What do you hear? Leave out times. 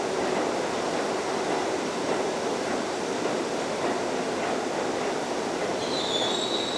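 New York City subway G train braking into a station: steady wheel and track rumble that fades as it slows.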